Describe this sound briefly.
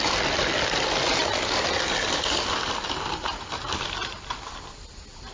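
Small electric motor and plastic gearbox of a New Bright RC buggy whirring in stop-start bursts as it drives on and off. The motor is tiny and underpowered.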